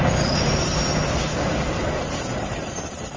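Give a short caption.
Metra bilevel commuter coaches rolling past close by, steel wheels rumbling on the rails with thin, high wheel squeal drifting in and out.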